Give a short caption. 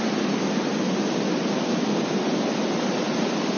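Steady rush of ocean surf, small waves breaking and whitewater washing toward the shore.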